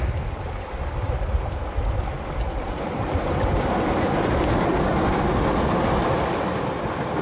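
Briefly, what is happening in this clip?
Sea waves surging onto a rocky shore and washing back, swelling and easing in several surges.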